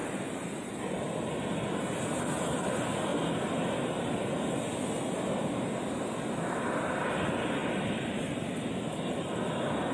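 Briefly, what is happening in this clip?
Sea surf breaking and washing over a rocky shore: a continuous rush that swells as each wave comes in and eases between them.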